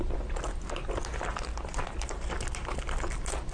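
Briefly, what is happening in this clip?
Close-miked chewing of pizza mixed with the crinkling and tearing of a small plastic dipping-sauce packet being opened by hand, in many short crackles.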